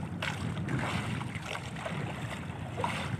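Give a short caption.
Wind buffeting the microphone, swelling and easing in gusts, over sea water lapping and splashing against the side of a small outrigger boat.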